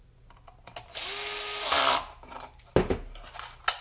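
DeWalt cordless screwdriver running for about a second, driving a screw into a holster belt clip, its faint whine rising slightly and louder as the screw seats. Two sharp knocks follow near the end.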